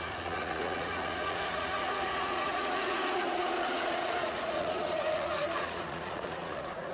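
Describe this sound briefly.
1/10-scale electric RC race boats running flat out, their motors making a high whine that swells as the boats come close and drops in pitch as they pass, over the hiss of spray from the hulls.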